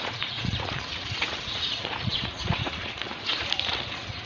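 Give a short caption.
Footsteps crunching on loose gravel at a walking pace, over a low steady hum.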